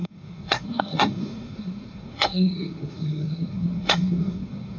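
A steel plate lid clinking against the rim of a clay pot as it is set on and pressed down into a dough seal. There are five sharp clinks: three close together about a second in, one near two and a half seconds, and one about four seconds in.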